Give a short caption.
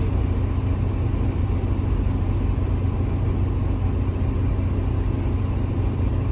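Inside the cabin of a Mercedes-Benz OH1830LE bus: its Mercedes OM926 six-cylinder diesel engine running at a steady speed with a deep, even rumble.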